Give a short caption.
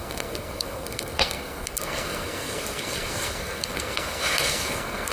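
Wood campfire crackling: irregular sharp pops and snaps over a faint steady hiss.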